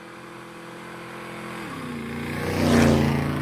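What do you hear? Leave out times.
Motorcycle engine passing by.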